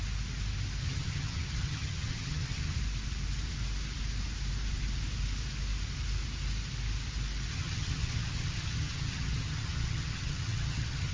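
Steady wind noise on the camcorder microphone: an uneven low rumble under a constant hiss.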